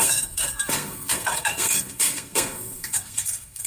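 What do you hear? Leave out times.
Puppies suckling from their mother, giving quick irregular wet clicks and smacks.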